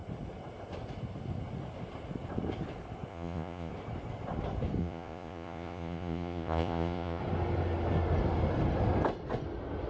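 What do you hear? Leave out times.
Chichibu Railway 7000 series electric train (ex-Tokyu 8500 series) pulling into a station. Its wheels clack over the rail joints, growing louder as the cars pass close by.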